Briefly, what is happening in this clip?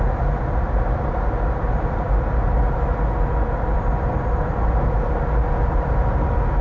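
Kenworth W900 semi truck cruising at highway speed close alongside, a steady rumble of engine and tyres mixed with road noise, with a steady hum throughout.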